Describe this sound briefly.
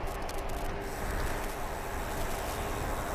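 Wind buffeting the microphone of a bike-mounted camera, with tyre noise from a road bike riding into a stiff headwind on a concrete road: a loud, steady rush with a low rumble.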